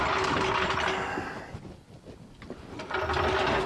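Trailer wheel hub and brake drum turning on the axle spindle as the spindle nut is tightened, a metallic whirring from the hub and its new bearings in two spells about a second and a half long. The hub is spun to seat the wheel bearings.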